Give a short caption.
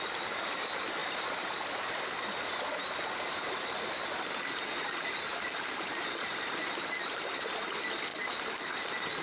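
Steady forest ambience.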